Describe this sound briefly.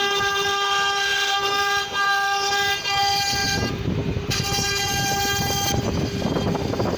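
CNC wood router spindle running with a steady high-pitched whine while the bit carves a relief pattern into wood, with rough cutting noise underneath.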